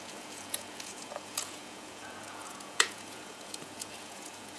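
Thick sponge cake batter being spooned into a floured multicooker bowl: faint soft squishes as the dough drops, with a few light clicks and one sharper click about three seconds in.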